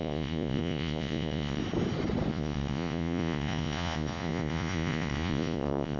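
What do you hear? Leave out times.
Twin-engine business jet taxiing, its rear-mounted jet engines running at taxi power with a faint high whine over a low rumble.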